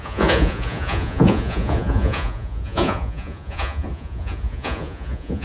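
Light knocks and clicks, irregular and roughly one a second, of a person moving about a small room: footsteps and the handling of things.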